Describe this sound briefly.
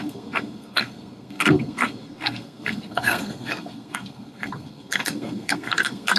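Crunching of Lay's potato chips being chewed.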